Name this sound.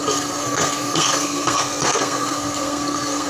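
spoon and pan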